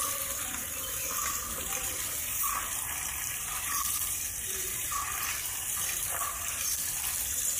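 Steady, faint rushing of flowing water from a forest stream or waterfall, with a faint short sound repeating about once a second.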